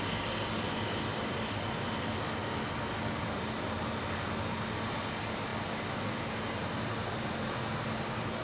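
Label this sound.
scraper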